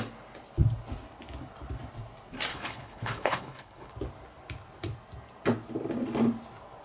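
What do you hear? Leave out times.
Plastic K'nex rods and connectors clicking and knocking as they are handled and snapped together.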